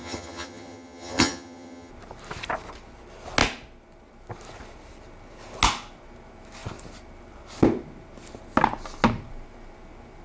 Sound effects > Objects / House appliances
Hardcover close
I snap close a hardcover book